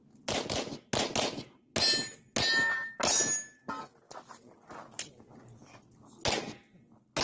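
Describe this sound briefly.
A Glock 17 9mm pistol fires rapid strings of shots, mostly in quick pairs.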